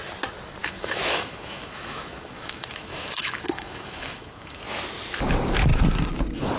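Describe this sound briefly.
Sharp clicks and taps of food preparation in a small steel mess tin, with eggs cracked against its rim.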